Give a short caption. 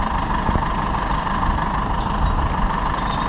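Forestry tractor engine running steadily.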